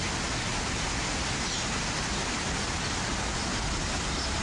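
Steady outdoor rushing noise, with a couple of faint high chirps from house sparrows.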